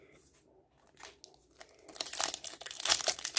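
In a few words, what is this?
foil pack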